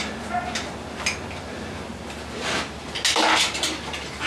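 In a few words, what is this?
metal clatter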